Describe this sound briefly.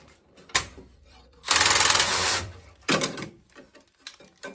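Hands working inside a gas furnace cabinet to fit a new hot surface ignitor: scattered clicks, taps and rubbing of metal parts and wiring.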